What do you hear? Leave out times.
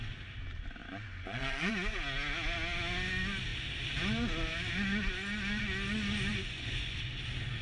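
Motocross bike engine, heard from the rider's own on-bike camera, revving up and down over and over as the throttle opens and closes through the corners and straights, with wind and track noise underneath.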